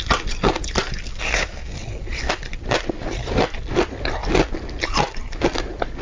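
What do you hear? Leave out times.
Close-miked biting and chewing of a frozen block of matcha-powdered ice topped with sprinkles: a dense, irregular run of loud crunches as chunks break off and are ground between the teeth.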